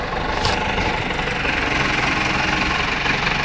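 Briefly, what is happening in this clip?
Tractor engine running steadily, heard from the driver's seat.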